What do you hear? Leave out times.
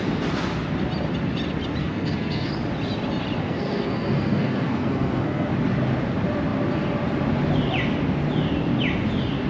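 Steady city street noise.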